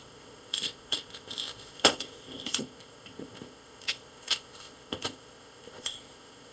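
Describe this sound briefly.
Metal garlic press being handled as clay is loaded and squeezed through it: about a dozen irregular sharp clicks and clinks of its hinged handles and plate knocking together.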